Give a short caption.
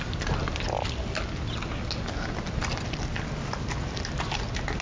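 Dog gnawing at a frozen raw turkey steak.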